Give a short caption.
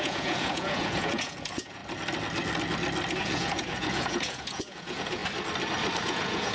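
Antique stationary gas engines running with a steady, rapid mechanical clatter.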